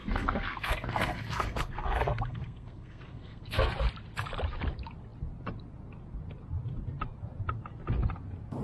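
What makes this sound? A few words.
water splashing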